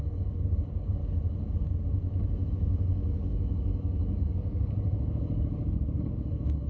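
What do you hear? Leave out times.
Honda NC700's parallel-twin engine running at low speed, mixed with a steady low wind rumble on the microphone; the pitch rises and falls gently as it rides.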